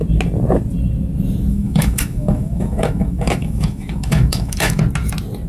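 Handling of a power adapter and its cable: a few sharp clicks and knocks with light plastic rustling, as the adapter is plugged into a wall socket.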